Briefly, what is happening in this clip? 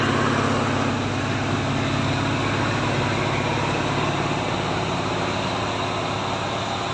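Heavy diesel truck engines running on a steep climb: a steady low engine note.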